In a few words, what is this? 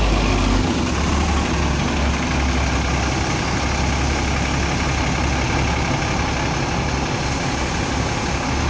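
bus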